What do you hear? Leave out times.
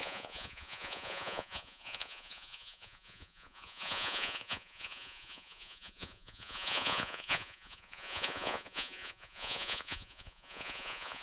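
Clear slime packed with hard blue crunchy beads being squeezed, kneaded and stretched by hand, crackling and crunching in repeated bursts as the beads grind and the slime pulls.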